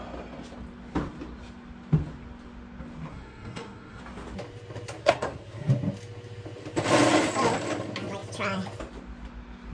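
Hollow plastic RotoPax fuel cans being handled on and off a metal roof basket: scattered knocks and bumps, then a louder scraping rustle a little past halfway through.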